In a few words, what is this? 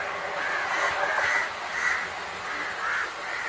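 crow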